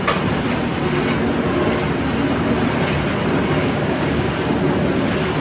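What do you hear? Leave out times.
Sawmill circular head saw cutting through a white oak log.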